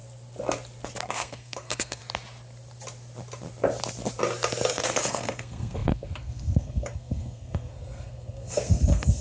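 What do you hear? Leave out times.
Scattered light clicks and taps of puppies scrambling about a wire playpen on a tile floor, claws on the tiles and paws knocking the pen's wire. The tapping comes in busier clusters.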